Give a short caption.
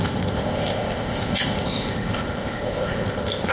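Mouth sounds from the last of a meal: a few sharp lip smacks and chewing clicks.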